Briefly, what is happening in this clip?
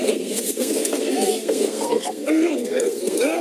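Several men's wordless shouts and grunts in a scuffle, short strained cries one after another.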